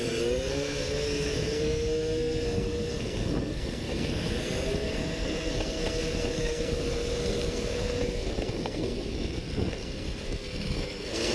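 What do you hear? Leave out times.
Small-displacement racing motorcycle engine heard onboard at race speed, holding a steady high-revving note on the straights.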